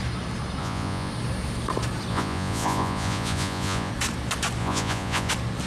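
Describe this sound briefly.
Tennis ball hit back and forth during a rally on a green clay court: sharp racket-string pops and softer ball bounces, about ten in all.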